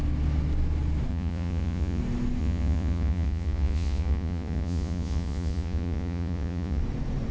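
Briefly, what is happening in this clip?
Scania K114 coach's diesel engine running under way, its note stepping up and down several times as it pulls and eases off, over a steady low rumble.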